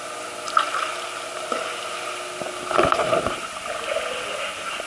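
Indoor pool water lapping and gurgling steadily, with a brief sharp noise about half a second in and a louder one about two and a half seconds in.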